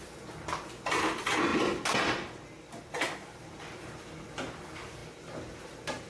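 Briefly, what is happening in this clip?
Cookware clatter.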